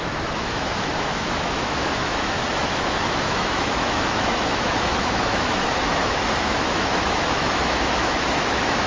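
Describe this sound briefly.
Shallow river rapids rushing over rocks.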